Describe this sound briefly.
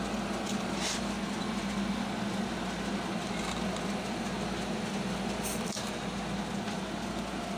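Handling noise from an electric guitar and its packaging: a few scattered soft clicks and rustles over a steady low hum, with no notes played.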